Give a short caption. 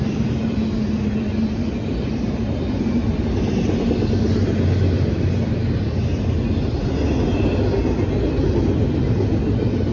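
Double-stack intermodal freight cars rolling past, a steady rumble of steel wheels on the rails.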